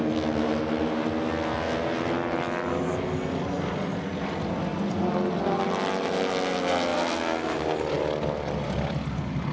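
Four North American T-6 Texans flying overhead in formation, their nine-cylinder Pratt & Whitney R-1340 radial engines and propellers droning together, the pitch bending as the formation passes.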